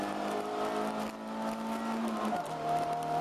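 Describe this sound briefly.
A Lada's 1.3-litre four-cylinder racing engine under hard driving, heard from inside the cabin. The revs climb and fall repeatedly, dropping sharply several times.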